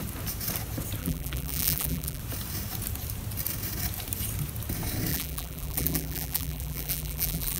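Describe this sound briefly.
Small knife blade shaving the wood casing off a pencil: a faint, irregular run of short scraping strokes as slivers of wood are cut away.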